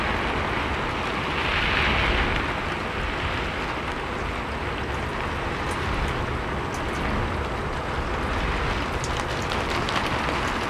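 Soft, steady rain-like hiss, swelling slightly about one and a half seconds in, with scattered faint ticks.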